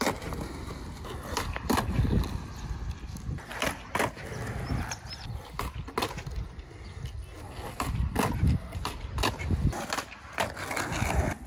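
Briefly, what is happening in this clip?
Skateboard on concrete, fitted with counterfeit trucks: repeated sharp pops and slaps of the board as kickflips are tried and landed, with wheels rolling over the concrete in between.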